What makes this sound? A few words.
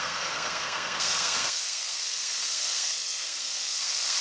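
pressure washer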